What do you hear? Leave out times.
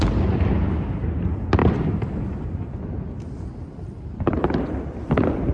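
Distant aerial firework shells bursting: four sharp booms.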